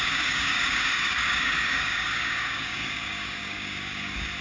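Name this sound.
motorcycle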